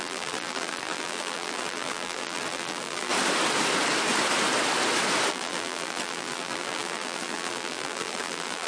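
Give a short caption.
Shallow river water flowing and rippling over a stony bed: a steady, even rushing.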